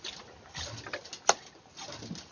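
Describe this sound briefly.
Scattered light taps and clicks as a fishing handline is hauled in by hand over the side of a small wooden boat.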